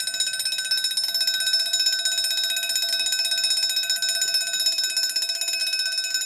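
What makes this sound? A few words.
crossing bell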